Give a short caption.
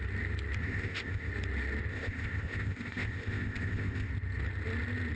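Streetstock race car engine heard from inside the cockpit.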